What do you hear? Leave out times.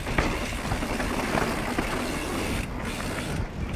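Mountain bike descending a dirt forest trail at speed: a continuous rush and rumble of tyres rolling over dirt, roots and bumps, with the bike rattling and knocking all the way down.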